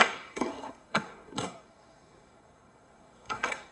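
Plastic roller blind parts handled on a hard tabletop: a few short clacks as pieces are set down and picked up in the first two seconds, then a brief rattling scrape near the end as the blind mechanism is worked free of the aluminium tube.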